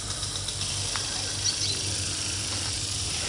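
Automatic garden sprinkler spraying water: a steady hiss.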